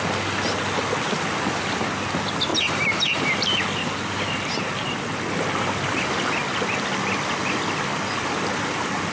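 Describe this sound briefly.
Shallow seawater lapping and trickling at the shore, with short high bird calls a few times.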